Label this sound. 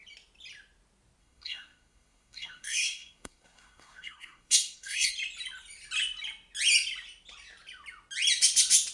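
budgie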